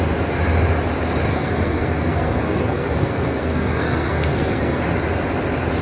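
Steady low rumble and hum of background noise with no speech, with a faint short click about five and a half seconds in.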